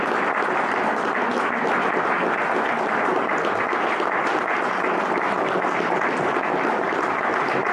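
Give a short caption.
Audience applauding steadily.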